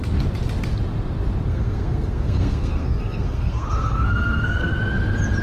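Emergency-vehicle siren sounding: one long, slow rise in pitch starting about four seconds in, turning downward near the end, over a steady low rumble.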